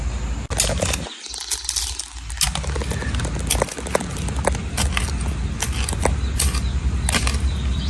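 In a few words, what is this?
hand tools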